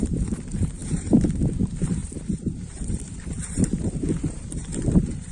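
Uneven low rumbling and thumping on a phone's microphone, the kind made by wind buffeting or handling.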